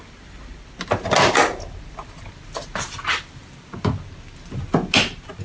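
Hard plastic knocks and clicks as the condenser access flap at the foot of an AEG Lavatherm condenser tumble dryer is opened and the condenser unit behind it is handled. It is a scattered run of knocks, the loudest about a second in, with smaller clicks after it.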